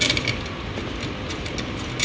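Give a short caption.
Small, irregular metallic clicks and taps of a steel screw, washer and hex driver being handled and turned into an aluminium extrusion frame.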